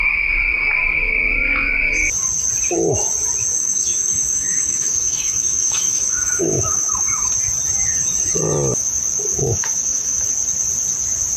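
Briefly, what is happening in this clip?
Insects shrilling steadily in a high, thin, continuous tone. Four or five short sounds glide down in pitch over it.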